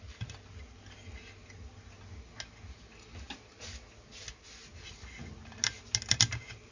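Scattered small metal clicks and taps from an Allen key being fitted and turned in a small screw on an air rifle's carriage, with a quicker, louder cluster of clicks about five and a half seconds in.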